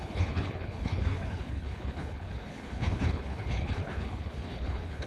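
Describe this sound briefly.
Wagons of a long container freight train rolling past, a steady low rumble with the wheels clattering over the rail joints and a light squeal now and then.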